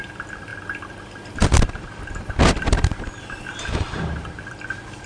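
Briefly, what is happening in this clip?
Hot water poured slowly in a thin stream from a gooseneck kettle onto coffee grounds in a paper-filtered pour-over cone dripper, faint.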